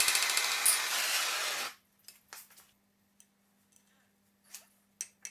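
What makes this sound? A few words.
welding torch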